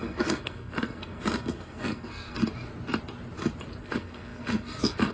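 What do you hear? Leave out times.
A person chewing chunks of baked cornstarch.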